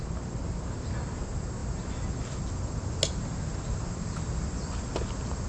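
Crickets trilling steadily in a thin high tone over a low rumble, with one sharp click about three seconds in.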